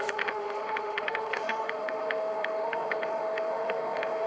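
Electric bicycle's 250 W hub motor whining as it drives the bike: a few steady tones held level, with quick irregular clicks and rattles over them. The motor is almost silent to the rider, so the whine comes out much louder on the recording.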